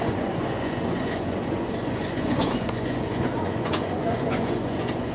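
Steady hum of a shop's refrigerated meat display case and general shop noise, with a few faint clicks and a brief high squeak about two seconds in.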